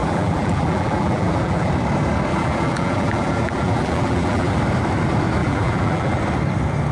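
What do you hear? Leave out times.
Honda CD-70 motorcycle's small single-cylinder four-stroke engine running at a steady cruise, heard from the rider's position over a continuous rush of wind and road noise.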